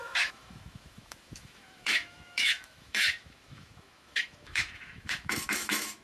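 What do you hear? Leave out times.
Metal spoon scraping and knocking against a pan as a chopped chicken and vegetable filling is stirred: a string of short, sharp scrapes and clinks.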